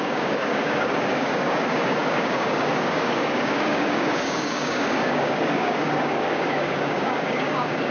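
Barcelona metro train at the platform, a steady loud noise of the train, with a brief high hiss about four seconds in.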